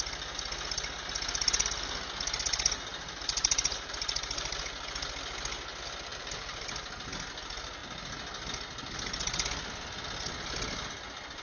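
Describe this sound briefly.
Tractor engine sound running steadily with a low hum.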